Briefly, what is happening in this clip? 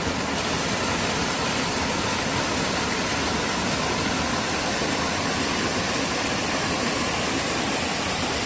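Small waterfall in a mountain stream pouring over rocks into a pool, a steady rushing of water.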